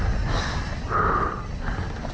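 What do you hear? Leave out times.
Mountain bike ridden over a rough trail.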